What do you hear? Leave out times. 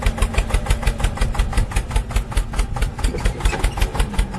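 Tractor engine running with a rapid, even chugging beat.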